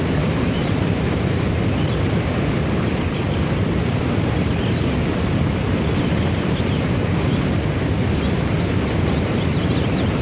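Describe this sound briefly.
Waterfall and river rapids rushing: a loud, steady wash of falling and tumbling water.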